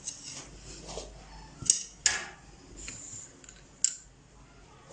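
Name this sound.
plastic bag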